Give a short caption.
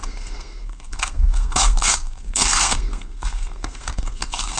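Panini sticker packet torn open by hand: a run of short rips and crinkles of the paper wrapper.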